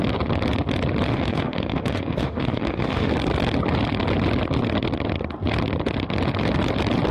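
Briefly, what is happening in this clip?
Loud, continuous noise of a mountain bike riding a rough dirt trail: tyres and bike rattling over the ground, with wind buffeting the microphone. It dips briefly now and then.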